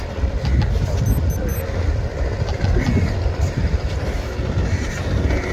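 Low rumble of a small boat's Yanmar three-cylinder diesel engine running under way as the boat approaches, growing a little louder near the end.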